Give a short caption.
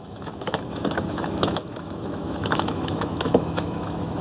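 Irregular close-up clicks, taps and crackles of hands handling fishing gear on a wooden dock.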